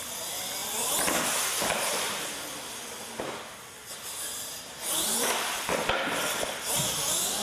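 Radio-controlled monster truck driving hard on a concrete floor: its motor whines up and down in pitch as it speeds up and slows, with tyres scrubbing and a few sharp knocks.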